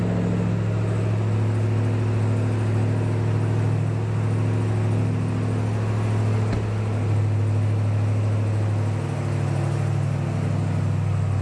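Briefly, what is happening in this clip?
Ram 1500 TRX's 6.2-litre supercharged Hemi V8 running at a loud, steady fast idle just after start-up, with a deep low exhaust note through the quad tailpipes. This is the raised idle of a freshly started engine, which calms down after about a minute.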